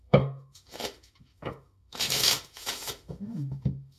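A small deck of paper oracle cards being handled and shuffled by hand. There is a sharp knock about a third of a second in, a few soft clicks, then about a second of riffling cards near the middle.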